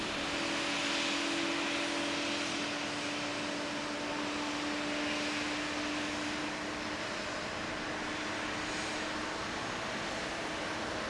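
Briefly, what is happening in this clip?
Jet engines of an All Nippon Airways Boeing 777 at takeoff power during the takeoff roll and rotation: a steady jet roar with a low hum.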